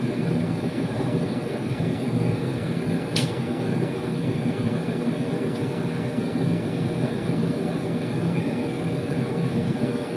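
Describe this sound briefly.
Steady low roar with a constant hum from a gas stove burner and range hood while stir-frying in a steel wok.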